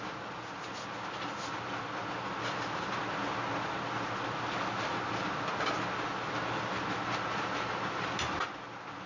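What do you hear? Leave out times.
Laminar flow hood blower running steadily with a low hum and rush of air. Three sharp metal clicks come from the pressure cooker's lid as it is unlatched and lifted off.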